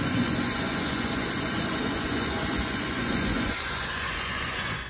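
Dyson Supersonic HD07-style hair dryer running, a steady loud rush of air, switched off abruptly about five seconds in.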